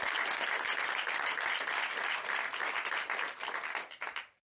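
Applause, a dense patter of many hands clapping, that thins out near the end and then cuts off abruptly to silence.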